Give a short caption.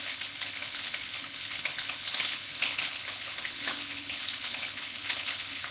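Sausages frying in a pan on a gas stove: a steady sizzle full of small, constant crackles and spits. A faint low hum runs beneath it.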